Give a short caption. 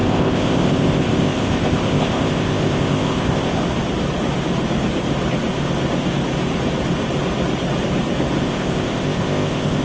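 Whirlpool WTW7300DW top-load washer spinning clothes in its basket, a steady whir with a low hum.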